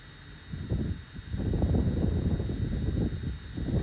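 Wind buffeting the microphone: a gusty, uneven low rumble that picks up about a second in.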